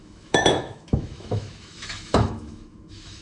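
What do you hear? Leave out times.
Kitchenware being handled.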